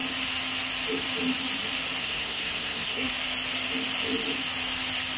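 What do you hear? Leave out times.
Cordless drill motor running steadily as its bit bores into the metal body of a hydraulic brake lever, an even whine that holds the same pitch.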